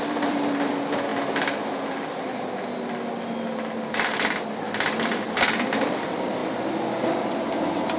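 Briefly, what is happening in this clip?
Inside a moving Volvo double-decker bus.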